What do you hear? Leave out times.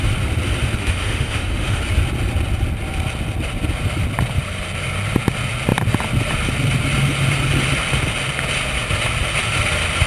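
Chevrolet Corvette's V8 engine running at a steady parade-lap pace, heard from a camera mounted outside the car, with wind and road noise.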